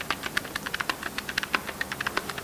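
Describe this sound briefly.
Keys of a handheld calculator being tapped in a quick, irregular run of faint clicks, adding up a column of figures to check that a balance sheet tallies.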